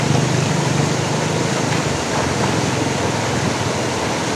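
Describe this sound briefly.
Shallow river rushing steadily over a stony ford.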